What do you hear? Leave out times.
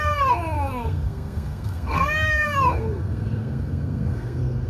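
Two male cats in a standoff yowling at each other.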